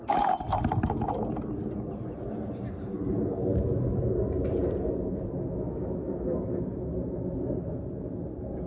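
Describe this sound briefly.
Players' voices calling across an outdoor football pitch.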